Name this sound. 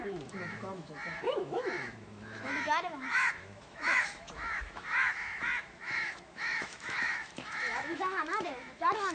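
crow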